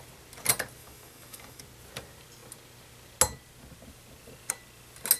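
Winged corkscrew's metal parts clicking and ticking against a glass wine bottle as it is worked to draw the cork; irregular sharp clicks, the sharpest about three seconds in with a brief ring.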